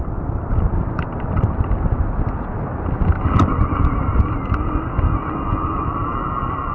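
Fat-tire electric bike riding over rough trail ground: a steady rumble from the tyres and wind on the microphone, with scattered sharp clicks. About three seconds in, the electric motor's steady whine comes in and holds.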